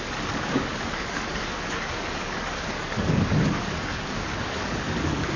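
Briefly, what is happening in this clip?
Steady heavy rain pattering on surfaces.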